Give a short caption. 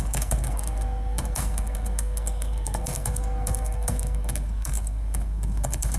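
Typing on a computer keyboard: irregular key clicks in short runs.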